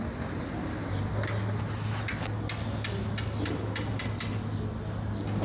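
A run of about ten sharp clicks, irregularly spaced over about three seconds and starting about one and a half seconds in, from work fixing a banner to a stage truss. A steady low hum runs underneath.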